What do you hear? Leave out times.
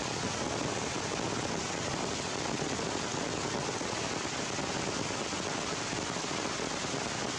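Heavy rain pouring down in a loud, steady hiss.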